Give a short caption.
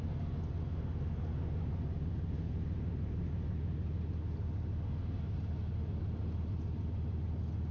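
Diesel locomotive of a heavy coal train running steadily on the move, heard from the front of the locomotive: a constant low engine hum with rail and running noise.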